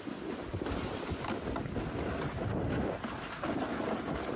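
Plastic sled sliding fast down a snowy slope: a continuous scraping rush of snow under the sled mixed with wind on the microphone, broken by a few sharp knocks from bumps in the run.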